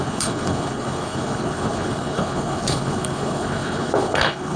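Nail clippers snipping off the excess legs of a freshly soldered capacitor on a circuit board: a few sharp clicks, one about half a second in, another near three seconds, and a louder cluster of clicks a little after four seconds.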